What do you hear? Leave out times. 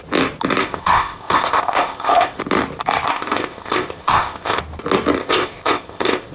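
Close-up crunching and chewing of a dry, crumbly white dessert block as it is bitten and broken.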